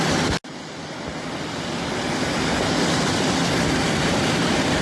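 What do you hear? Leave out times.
Steady rush of a lahar, a volcanic mudflow of water, sand and stones, pouring down a rocky river channel.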